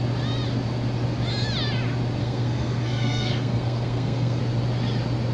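Young kittens mewing: four short, high-pitched cries about every one and a half seconds, the second and third loudest.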